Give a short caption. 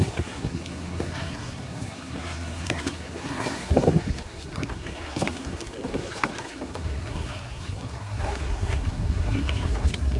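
Kayak paddling on a creek: paddle blades splashing and dripping water in scattered small clicks.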